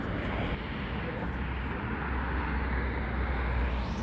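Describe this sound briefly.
Road traffic passing on the street below.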